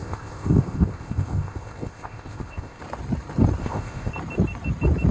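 Wind buffeting the microphone in irregular gusts over a low rumble. Near the end, a quick run of about seven short, high-pitched beeps.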